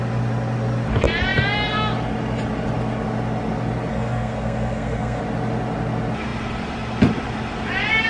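Domestic tabby cat meowing once, about a second in, over a steady low hum. A short knock near the end.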